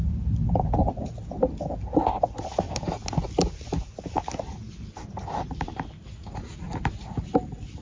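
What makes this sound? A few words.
handling noise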